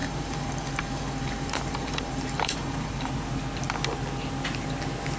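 Tabby kitten gnawing and chewing on a person's finger: small wet mouth clicks and smacks scattered through, with one sharper click about two and a half seconds in, over a steady low hum.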